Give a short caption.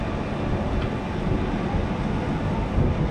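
A loud, steady rumbling din with no clear words in it.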